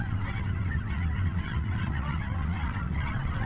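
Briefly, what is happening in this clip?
A large flock of geese honking, many calls overlapping without a break, over a steady low rumble.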